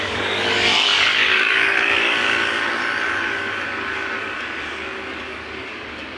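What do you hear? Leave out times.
A road vehicle passing close by.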